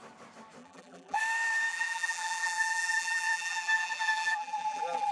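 Narrow-gauge steam locomotive puffing rhythmically, then sounding its steam whistle in one long loud blast of about four seconds from about a second in. The whistle dips slightly in pitch near the end and gives a short higher toot before fading.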